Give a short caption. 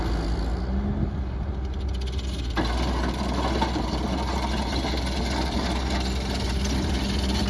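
ASV SR80 Posi-Track compact track loader's diesel engine running steadily while the machine drives on rubber tracks over gravel.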